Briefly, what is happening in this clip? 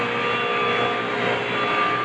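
Large industrial refrigeration compressors for ice-block making (Mycom and Sabroe machines) running with their electric drive motors. A loud, even machinery drone with several steady whining tones over it, unchanging throughout.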